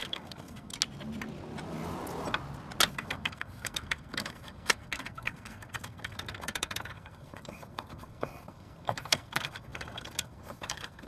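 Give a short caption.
Irregular metallic clinks, clicks and knocks of a front CV axle and suspension parts being handled by hand in the wheel well.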